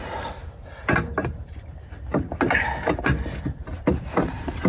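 Irregular sharp metal clicks and knocks from a hand-turned track pin press being wound along its threaded rods, about eight spread over a few seconds.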